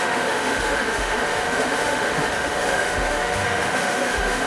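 Narrow-belt grinder running with a knife blade's edge held across the moving abrasive belt to sharpen it: a steady hiss of grit on steel over the motor's even whine, starting just under half a second in.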